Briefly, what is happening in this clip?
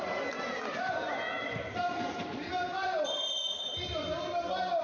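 Several voices of spectators and players shouting and calling out in a large indoor hall during a futsal game, with the thuds of the ball being kicked and bouncing on the hard court.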